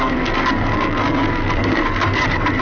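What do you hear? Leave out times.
Lada derby car's engine running steadily, heard from inside the cabin and so loud it is heavily distorted, with a steady high whine over it and a rattle of rapid knocks throughout.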